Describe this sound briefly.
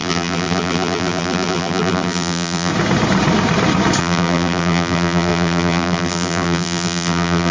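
Case steam traction engine working under load, belt-driving a circular sawmill: a fast, steady beat of exhaust chuffs over the running mill machinery, with bursts of hissing that come and go.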